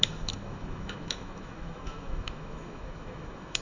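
Sharp plastic clicks as a Samsung keypad phone's case is pried open with a screwdriver and fingers: about six separate snaps, the loudest near the end.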